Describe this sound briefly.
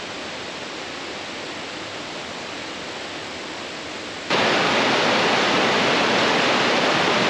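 Steady rushing of flowing water, like a mountain stream.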